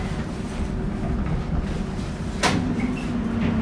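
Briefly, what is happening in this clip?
Rhein-Neckar-Verkehr M8C-NF tram standing at a stop.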